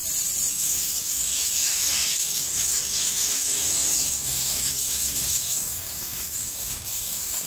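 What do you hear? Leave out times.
Garden hose spraying a fan of water over a cow's back: a steady hiss of spraying water.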